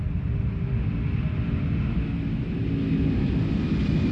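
Boeing 747SP's four jet engines at takeoff thrust as the jet leaves the runway. A steady low rumble with a faint high whine above it grows slowly louder.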